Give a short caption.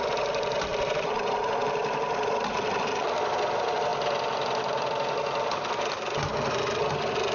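A machine running steadily with fast clicking.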